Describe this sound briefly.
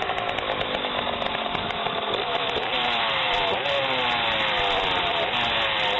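Tuned 45cc D-5 two-stroke bicycle engine, fitted with a Mikuni 19 mm carburettor, reed and rotary valves, a ported cylinder and a homemade exhaust, running loud. It is revved over and over.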